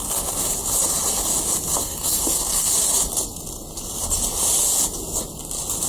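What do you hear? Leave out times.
Satin gift ribbon rustling as hands fold, loop and pull it into a bow, in soft, irregular swishes that come and go.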